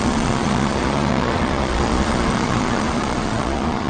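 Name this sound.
tram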